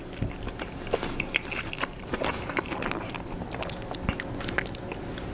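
A person chewing a mouthful of Chicago-style hot dog and bun, with many small, irregular mouth clicks.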